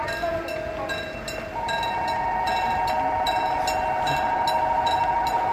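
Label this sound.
crossing bell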